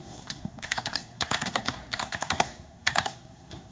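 Typing on a computer keyboard: a few scattered key clicks, then dense runs of rapid keystrokes, a short pause, and another brief flurry near the end.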